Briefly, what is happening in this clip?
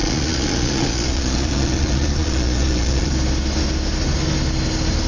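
Volvo B7TL double-decker bus's six-cylinder diesel engine running steadily, a low rumble heard from inside the upper deck.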